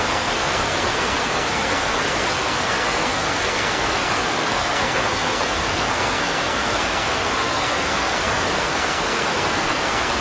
Près de la cabane Le Dahu, le bruit du torrent domine, quelques stridulations de sauterelles et criquets émergent ainsi que le tintement aléatoire de cloches de vaches.
France métropolitaine, France, 16 August 2022, ~19:00